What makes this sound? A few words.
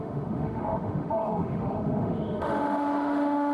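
air horn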